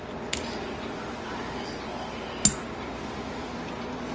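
Three sharp clicks, about two seconds apart, from a pizza cutter being worked against the counter while it cuts rolled dumpling dough into strips, over faint room noise.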